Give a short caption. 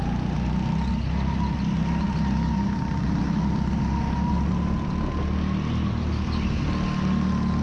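Rental go-kart engine running hard, heard from on board the kart, with a steady low drone and a whine that rises and falls in pitch as the kart speeds up and slows through the corners. Other karts run close by.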